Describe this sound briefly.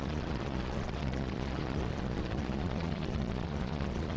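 Can-Am Maverick X3 Turbo RR side-by-side's turbocharged three-cylinder engine running steadily at speed, a constant low drone under wind rushing over the microphone.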